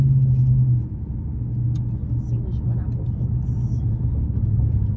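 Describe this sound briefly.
Pickup truck driving, heard inside the cab: a steady low engine drone with road rumble.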